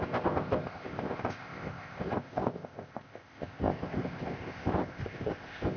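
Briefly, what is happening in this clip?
Amphibious excavator's engine working hard as it crawls its pontoon tracks up the ramps onto a self-loader trailer.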